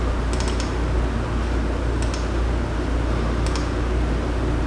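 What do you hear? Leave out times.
Computer mouse clicking: scattered single and double clicks over a steady low electrical hum.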